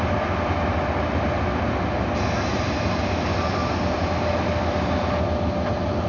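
Thai railway Hitachi diesel-electric locomotive No. 4512 running as it hauls a passenger train slowly out of the station. A steady low engine drone carries a steady higher tone over it, and a hiss of moving-train noise comes in from a little past two seconds.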